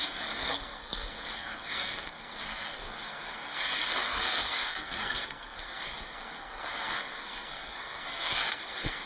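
Hard-packed roof snow being cut by a MinnSNOWta Roof Razor roof rake and sliding off the roof in repeated hissing swishes, with a sharp click near the end.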